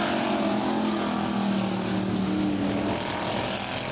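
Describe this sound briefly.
Several dirt-track pure stock race cars racing in a pack, their engines under hard throttle, rising and falling in pitch as the cars go around.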